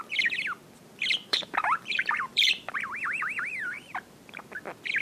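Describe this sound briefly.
Budgerigar warbling: a long, unbroken run of chirps, sharp clicks and quick chattering trills.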